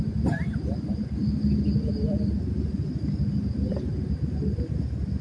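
A steady, loud low rumble, with a continuous high, thin insect drone of crickets above it.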